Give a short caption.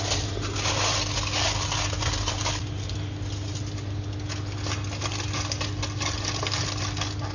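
Aluminium foil crinkling as sheets are handled and pressed down over the mouths of glass beakers.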